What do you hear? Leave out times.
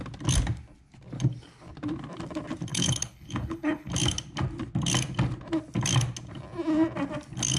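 Hand socket ratchet on a long extension clicking in quick runs of back-strokes as it tightens a rear seat-track nut down onto its bracket.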